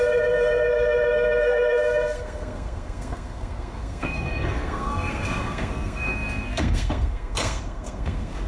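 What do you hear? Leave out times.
Tokyu 2020 series commuter train standing at a station.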